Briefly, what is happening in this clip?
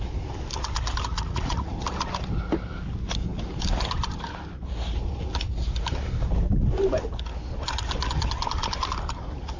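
Spinning fishing reel being cranked against a heavy fish, a golden snapper (jenahak), on the line, its mechanism clicking rapidly in several runs.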